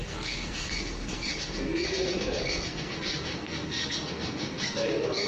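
Birds chirping in short repeated calls, with a low cooing call about one and a half seconds in and again near the end.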